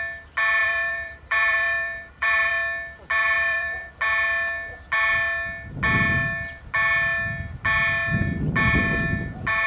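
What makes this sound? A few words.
level crossing bell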